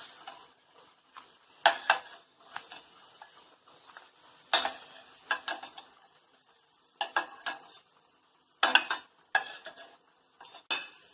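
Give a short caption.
Steel slotted spoon clinking and scraping against a steel pan and a small steel bowl as fried cashews and almonds are scooped out of ghee and tipped into the bowl. The clinks come in short scattered clusters with quiet gaps between.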